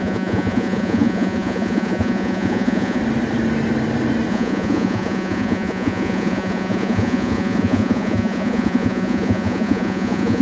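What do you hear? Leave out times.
Large metal lathe running steadily with a strong, even hum as its carbide-insert tool cuts into a rotating steel shaft.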